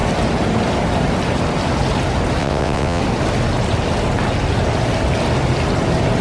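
Steady splashing of a tiered outdoor water fountain, with a low rumble underneath.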